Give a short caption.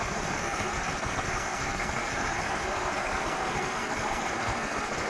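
Forage chopper driven by a small single-cylinder four-stroke petrol engine (Shark SE168, 5.5 HP), running steadily at speed.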